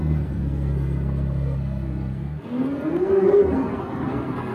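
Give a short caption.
Orange McLaren's twin-turbo V8 idling close by with a steady low note.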